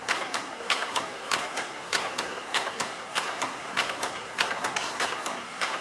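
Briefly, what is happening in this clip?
Burger box making machine running at production speed.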